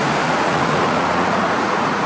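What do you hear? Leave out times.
Road traffic on a city street: cars passing by, the noise swelling and fading.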